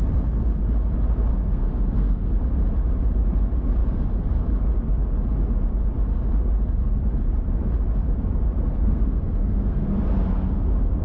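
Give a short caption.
Steady road noise inside a moving car's cabin: tyres running on wet pavement over a deep, even rumble from the engine and road.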